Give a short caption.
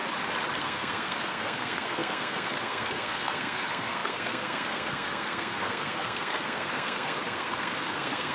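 Small, shallow stream running over a little cascade: a steady rush and babble of flowing water.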